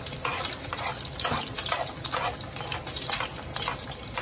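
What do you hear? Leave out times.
Eggs frying in hot oil in a non-stick frying pan: a steady sizzle with many small crackles and pops of spitting oil throughout.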